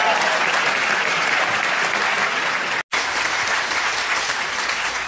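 Theatre audience applauding, dense clapping that drops out abruptly about three seconds in, then another audience's applause that starts and gradually fades away.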